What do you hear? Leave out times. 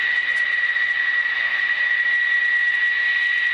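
Jet aircraft engine running with a steady high whine over a broad rush of noise.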